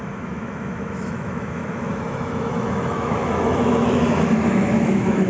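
Hero motorcycle engine drawing steadily closer and getting louder, over the continuous rumble of highway traffic that includes a loaded truck.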